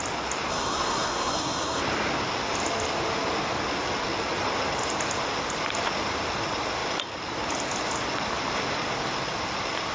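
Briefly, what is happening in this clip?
Steady rush of river water, with three sharp clicks.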